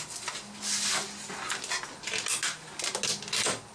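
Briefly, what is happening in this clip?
Handling noises: scattered clicks, knocks and rustles as a laptop's power adapter cable is plugged into a wall socket and into the laptop.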